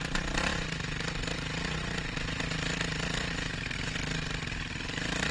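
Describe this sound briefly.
Dirt bike engine heard from the rider's helmet while riding a trail, running at a steady throttle.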